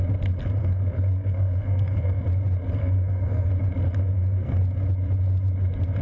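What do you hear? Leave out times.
Wind buffeting and road vibration on a seat-post-mounted GoPro Hero 2 in its housing while a bicycle rides along, heard as a loud, steady low drone.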